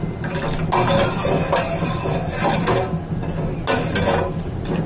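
A steel spoon stirring custard in a stainless steel bowl, clinking against the bowl's side about once a second, sharpest about a second in and near four seconds.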